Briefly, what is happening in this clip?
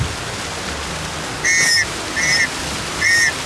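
Steady splashing of a water fountain's jets.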